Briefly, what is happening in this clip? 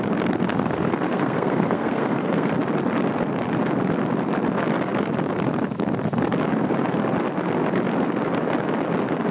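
Outdoor condenser unit of a 2006 Guardian 4-ton central air conditioner running: its condenser fan blows a loud, steady rush of air up through the top grille, buffeting the microphone held just over it.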